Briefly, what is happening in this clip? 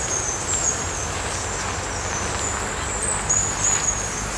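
Insects chirring in a steady high-pitched band that wavers slightly, over a low background rumble.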